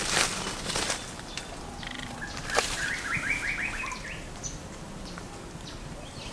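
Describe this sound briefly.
Footsteps and rustling through dry leaf litter and undergrowth, in scattered sharp crackles.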